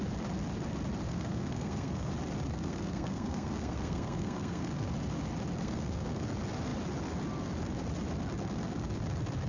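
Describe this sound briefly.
Fireworks finale barrage: aerial shells launching and bursting so densely that the reports merge into one continuous low rumble with no gaps. A few brief thin whistling tones rise over it.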